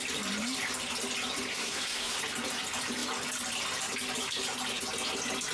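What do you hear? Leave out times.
Steady rushing of running water, even throughout, with a faint low hum beneath it.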